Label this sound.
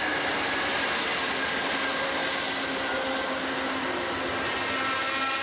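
train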